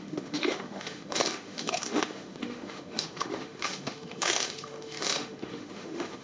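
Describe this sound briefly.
Two people eating panipuri and papdi chaat: the crisp fried puri shells and papdi wafers crunch as they are bitten, with chewing and wet mouth sounds in between.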